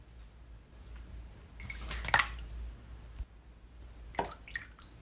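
Small water splashes and drips: a light splash about two seconds in, a few drips, then a louder splash near the end.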